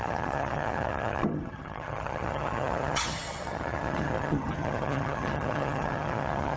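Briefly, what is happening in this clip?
Caterpillar 3406 inline-six diesel of a 1986 Freightliner dump truck running steadily while the dump bed comes down.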